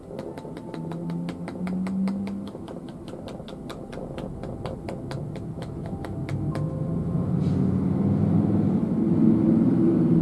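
Rapid, evenly spaced tapping of a massage therapist's palms-together hands striking the client's head through a towel, a percussion massage stroke, which stops about six and a half seconds in. A soft low rustle follows and swells as the hands press and hold the head through the towel.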